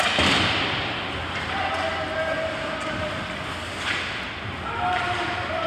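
A sharp knock against the rink boards during ice hockey play, about a quarter second in, echoing in the arena. Faint drawn-out shouts follow later on.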